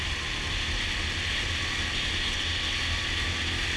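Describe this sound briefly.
Go-kart engine heard from on board, its pitch rising and falling again and again as the kart speeds up on the straights and slows for the corners, over a steady hiss.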